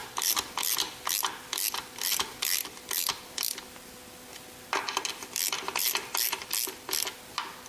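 Hand ratchet clicking in quick, evenly spaced bursts, about three a second, as it runs in a timing chain guide rail bolt. It stops for about a second midway, then clicks again and stops a second before the end.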